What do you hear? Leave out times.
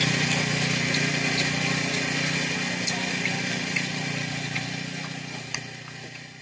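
Small engine of a walk-behind rice reaper running steadily as it cuts ripe paddy.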